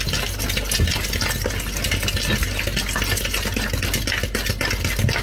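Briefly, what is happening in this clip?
A metal fork beating soft butter and eggs in a plastic mixing bowl: rapid, continuous clicking and scraping strokes against the bowl.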